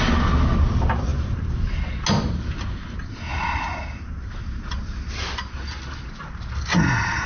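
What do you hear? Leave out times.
Irregular scraping, rubbing and clunking of heavy metal parts being worked by hand.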